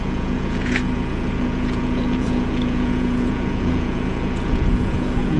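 Steady low hum of a running motor, with a short sharp sound about half a second in.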